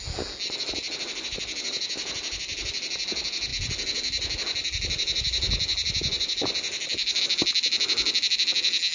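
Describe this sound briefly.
Loud chorus of forest insects.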